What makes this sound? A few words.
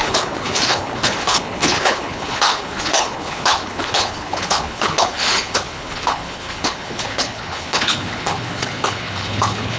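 footsteps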